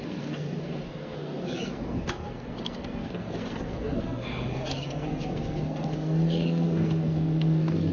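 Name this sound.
motorboat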